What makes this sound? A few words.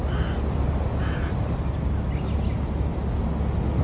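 crow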